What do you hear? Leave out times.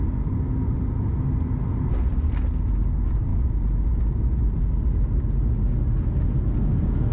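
Inside the cabin of a Boeing 737 MAX 8 during touchdown and landing roll.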